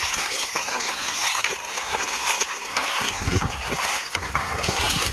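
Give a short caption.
Shallow sea water splashing and sloshing around wading feet.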